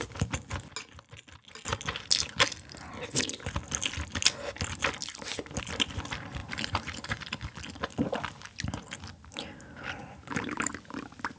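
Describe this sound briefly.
Close-miked chewing of boiled sea anemone: irregular wet mouth sounds and clicks, with brief pauses.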